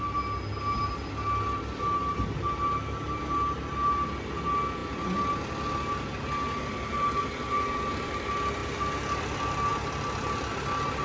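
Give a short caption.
Diesel engine of a tractor-drawn aerial ladder fire truck running as the truck maneuvers, a steady rumble with a steady high tone over it.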